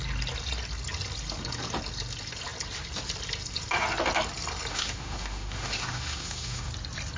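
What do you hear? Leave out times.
Tap water running and trickling into a stainless steel sink as hands rinse and handle bundles of fresh vegetables, with frequent short splashes and knocks.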